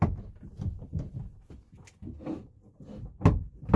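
Knocks and thunks as a spring-loaded Springfield table pedestal is pushed down and the tabletop is lowered onto the dinette seats. There is a sharp knock about a quarter second in, lighter knocks after it, and two louder knocks near the end.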